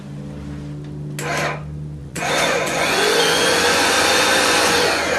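Hoover PowerDash Pet carpet cleaner's motor switching on: a short burst about one and a half seconds in, then from about two and a half seconds a loud running noise with a whine that rises as it spins up and then holds, fading near the end. The machine, thought dead, does start.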